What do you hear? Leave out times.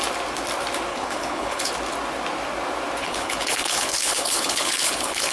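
Plastic wrapper of a meat snack stick crinkling and tearing as it is opened. A few scattered crackles come first.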